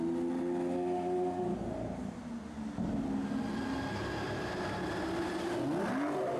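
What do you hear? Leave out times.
Supercar V12 engines revving and pulling away.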